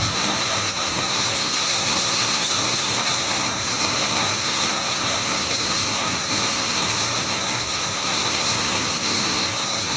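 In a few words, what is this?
rain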